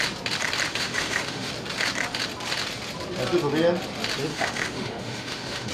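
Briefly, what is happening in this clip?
Many camera shutters clicking rapidly and irregularly from a pack of press photographers shooting at once.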